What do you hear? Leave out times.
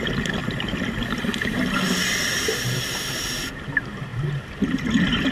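Scuba diver breathing through a regulator underwater.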